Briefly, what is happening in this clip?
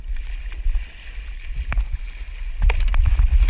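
Wind rumbling on the microphone and water sloshing around a plastic fishing kayak at sea.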